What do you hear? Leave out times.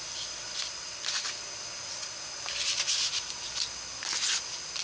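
Cardstock and patterned paper rustling and scraping in short, irregular bursts as tags and cards are slid in and out of the pockets of a handmade paper folio.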